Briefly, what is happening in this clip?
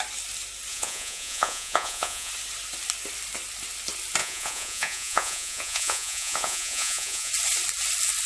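Chopped onion and ginger-garlic paste sizzling in oil in a stainless steel kadai while a spatula stirs and scrapes, ticking against the metal pan; the paste is being fried until its raw smell cooks off.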